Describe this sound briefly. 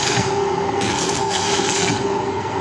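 Electric arc welding.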